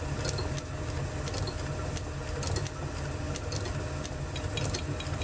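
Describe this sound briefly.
Metal lathe running, turning down the flange of a Sturmey-Archer K hub held in a four-jaw chuck with light cuts.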